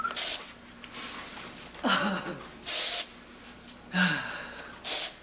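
Aerosol spray can hissing in three short bursts a couple of seconds apart, the middle one the longest.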